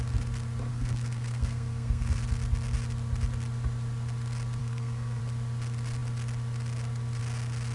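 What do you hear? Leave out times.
Steady electrical hum with a few fainter higher hum tones and a hiss from a desk microphone recording with its noise suppression switched off.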